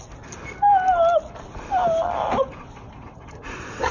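A dog whining twice, about a second in and again about two seconds in. Each is a high, wavering whine that slides down in pitch and lasts about half a second.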